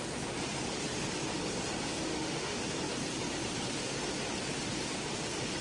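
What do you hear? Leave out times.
Coal-loaded BOXNHL open wagons of a freight train rolling past close by: a loud, steady rumble and rattle of wheels on rails.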